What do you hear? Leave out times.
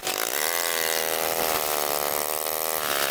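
Golf cart's drive motor running as the cart moves, a steady whine whose pitch sags and climbs again several times as the cart slows and speeds up, over the rumble and rush of wheels and air.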